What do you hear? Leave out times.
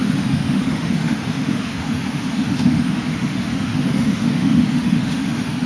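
Thunderstorm: steady rain with scattered drop ticks, over a low rumble of distant thunder that swells and eases.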